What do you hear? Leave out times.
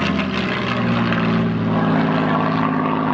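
Supermarine Spitfire's V12 piston engine and propeller in flight, passing overhead.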